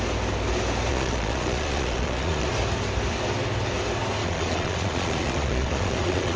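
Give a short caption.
A steady low machine hum under an even hiss, unchanging throughout, with no distinct tool strikes.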